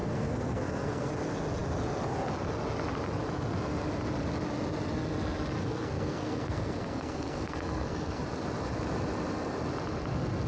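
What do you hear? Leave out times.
Strong wind on the microphone and surf.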